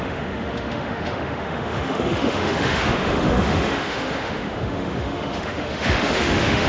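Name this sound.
surf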